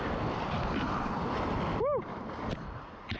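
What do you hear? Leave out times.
Whitewater rapids rushing steadily around a kayak running down a steep rapid.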